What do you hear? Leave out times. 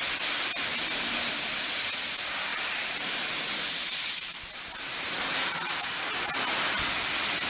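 Automatic car wash running: a loud, steady hissing rush of water spray and rotating brushes.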